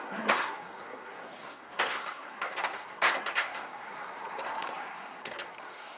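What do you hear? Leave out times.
Slide-out two-burner stove of a travel trailer's outside kitchen being pulled out of its cabinet and its cover flipped open.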